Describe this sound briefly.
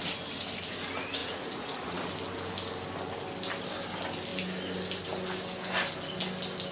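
Water-based concrete color wash pouring from a watering can and splashing onto a stamped concrete patio, a steady spatter.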